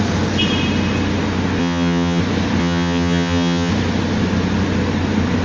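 Steady low rumble of vehicles and test machinery in a vehicle inspection hall, with a brief high tone about half a second in.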